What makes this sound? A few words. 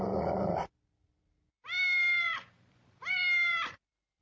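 cat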